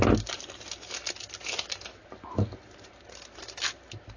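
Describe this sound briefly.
Thin clear plastic packaging sleeves crinkling and tearing as they are cut open with scissors and a paintbrush is pulled out, a run of small crackles.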